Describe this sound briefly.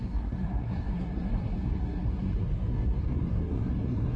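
Airbus airliner's jet engines spooling up for takeoff, heard from inside the cabin.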